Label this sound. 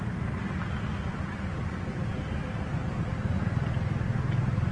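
ambient noise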